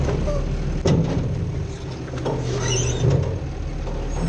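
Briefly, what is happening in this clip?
Heil Rapid Rail side-loading garbage truck heard from inside its hopper: the truck's engine running steadily, with frequent sharp clanks and rattles and a few brief high squeaks.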